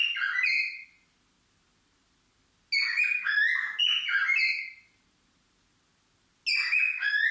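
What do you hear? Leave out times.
Cockatiel whistling an imitation of a mobile phone ringtone.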